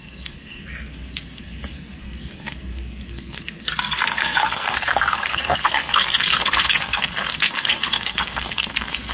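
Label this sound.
frying egg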